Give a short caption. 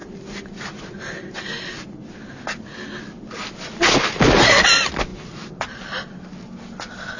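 Labored, ragged breathing and gasps from an injured young woman in anime voice acting.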